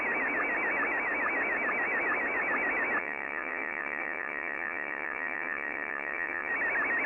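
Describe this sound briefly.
Very weak, noisy slow-scan television (SSTV) picture signal from a shortwave pirate station, heard in lower sideband through an Icom IC-R9500 receiver.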